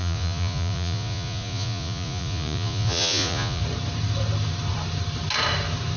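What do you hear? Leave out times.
Kitchen utensils and dishes clinking and clattering at irregular intervals, some clinks ringing briefly, over a faint steady low hum.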